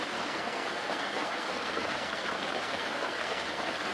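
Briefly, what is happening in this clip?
Steady rushing of running water.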